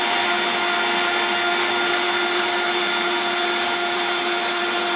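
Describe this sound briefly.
Electric stand mixer running steadily at top speed with its dough hook, kneading pizza dough: a loud, even motor whine that holds one pitch.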